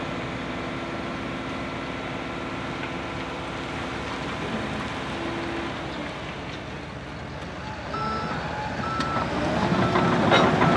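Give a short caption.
Diesel heavy earthmoving machinery working.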